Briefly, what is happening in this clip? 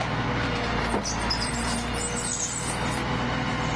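Engine and hydraulics of a truck-mounted tree spade running steadily as the spade lifts a pine and its root ball out of the ground.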